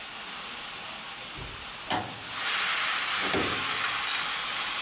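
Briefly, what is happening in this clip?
Refrigerant gas hissing out of a loosened flare nut at an air conditioner outdoor unit's service valve: the gas trapped in the line set after both valves were shut.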